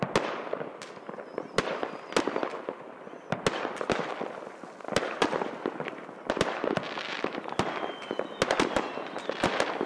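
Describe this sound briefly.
Fireworks: rockets and aerial shells banging in quick, irregular succession.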